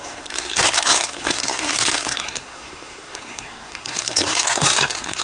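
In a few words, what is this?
plastic packaging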